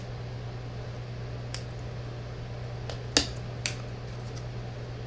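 Trading cards being handled at a desk: three short light clicks and taps over a steady low hum, the loudest a little past halfway.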